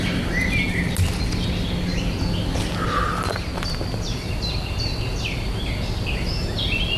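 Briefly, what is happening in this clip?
Woodland birdsong.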